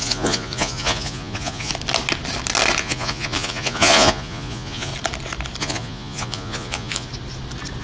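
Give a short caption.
Panini Prizm foil trading-card pack crinkling and tearing as it is ripped open by hand.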